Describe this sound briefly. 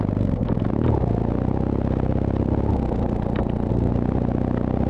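BMW R1200GS boxer-twin engine running steadily off-road, its note shifting now and then with the throttle, over wind noise and occasional knocks and rattles from the bike.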